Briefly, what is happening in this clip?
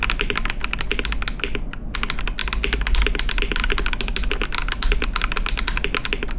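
Fast, continuous typing on a KBD67 Lite mechanical keyboard with Akko CS Red Rose linear switches (lubed with Krytox 205g0), a polycarbonate plate and GMK 8008 ABS keycaps: a dense stream of keystroke clacks with a few brief breaks.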